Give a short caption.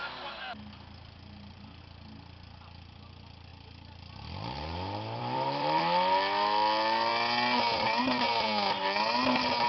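Car exhausts revved hard for a loudness measurement.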